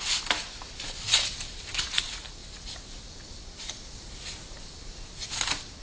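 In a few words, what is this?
paper money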